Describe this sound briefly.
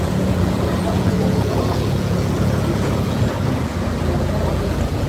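Car engine idling and creeping along in slow traffic, a steady low hum heard from inside the cabin, with faint voices in the background.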